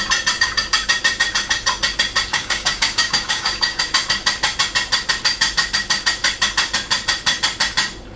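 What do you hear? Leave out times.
Egg being beaten with a whisk in a bowl.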